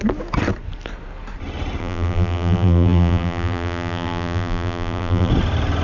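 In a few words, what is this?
motorcycle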